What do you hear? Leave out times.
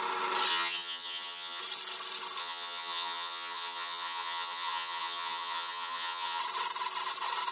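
Drill press driving a hole saw through eighth-inch steel plate, a steady high cutting sound.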